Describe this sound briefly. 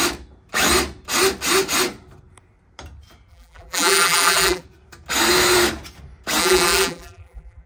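Schwartmanns Beady cordless beading machine, driven by a Makita drill motor, rolling a swage into 0.8 mm galvanized sheet-steel band in short trigger pulses. The motor spins up and stops again and again.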